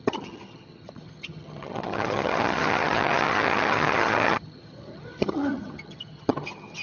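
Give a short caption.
Tennis rally on a hard court.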